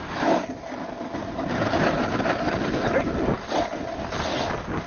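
Snowboard sliding and carving down groomed snow: a rough scraping hiss from the board's base and edges that swells and fades several times as the rider turns, with wind buffeting the microphone.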